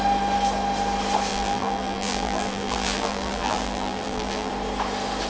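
Interior sound of a Siemens C651 MRT train carriage: a steady electrical hum and whine at several fixed pitches over a low rumble, with a few faint clicks and rattles.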